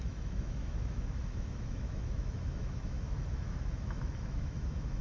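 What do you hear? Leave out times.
A compound bow is shot.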